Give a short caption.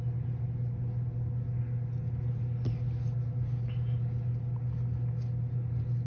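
Steady low hum of a room or small machine, with faint scattered ticks.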